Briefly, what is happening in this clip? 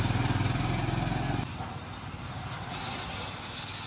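A vehicle engine runs close by with a steady, rapid pulsing note.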